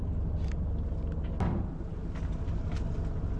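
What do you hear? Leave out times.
Fishing boat's engine running steadily with a low hum, with small clicks of tackle and bait being handled.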